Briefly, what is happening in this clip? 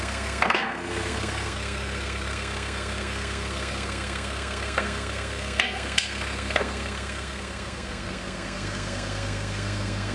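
Combilift CB lift truck's engine running steadily.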